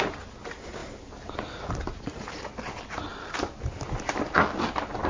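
Cardboard box and packaging being handled: irregular rustles, scrapes and light knocks as the contents are lifted out.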